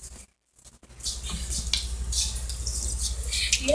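Drinking fountain running: a steady stream of water with a low hum underneath, starting about a second in.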